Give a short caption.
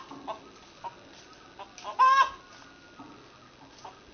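Hen cackling after laying an egg.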